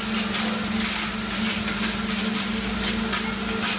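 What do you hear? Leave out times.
Wood hammer mill running under load, crushing small wood blocks into sawdust. There is a steady loud machine hum under a dense, continuous crackling rattle of wood being smashed.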